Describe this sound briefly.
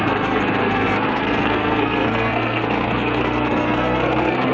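Yamaha XT250 single-cylinder four-stroke motorcycle engine running under way, nearly buried in heavy wind noise on the microphone.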